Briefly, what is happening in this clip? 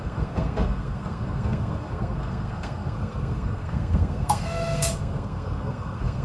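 PESA 620M diesel railcar running along the track: a steady low rumble with the clickety-clack of wheels over rail joints.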